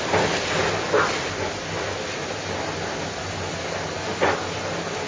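Plastic shopping bag rustling and crinkling softly as it is handled and opened, with one short tap about four seconds in.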